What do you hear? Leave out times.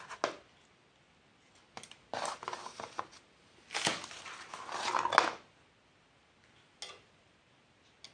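Yamaha YBR 125 clutch plates, fibre friction plates and toothed steel plates, clinking and scraping against each other as they are picked up, sorted and set down on cardboard. Irregular light clicks with a few longer clattering bursts.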